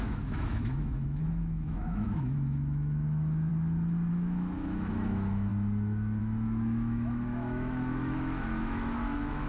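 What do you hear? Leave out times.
In-car sound of a BMW E36 race car under hard acceleration, the engine revving up through the gears and dropping back at each shift.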